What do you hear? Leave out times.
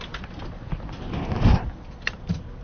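Knocks and thumps from handling a truck's open cab door and seat belt while getting in and out.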